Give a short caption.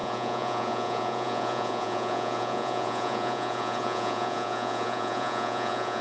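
Metal lathe running steadily while a hand-fed carbide cutter turns a cone on spinning aluminum round stock: a steady machine whine over an even cutting hiss.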